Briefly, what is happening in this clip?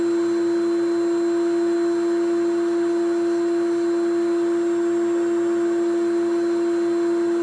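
Foredom SR flex-shaft motor driving a surgical handpiece with a 702 bur, cutting a trough in gypsum.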